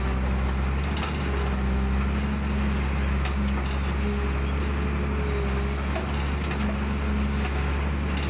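Hydraulic excavator's diesel engine running steadily under load as the boom and bucket work a ditch, with a fainter higher hydraulic whine that comes and goes.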